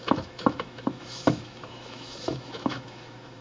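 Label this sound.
metal parts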